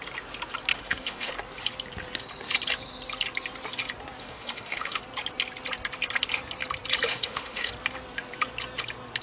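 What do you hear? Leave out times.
A thin stream of water falling from an outlet pipe into a small garden pond, splashing and dripping irregularly on the surface.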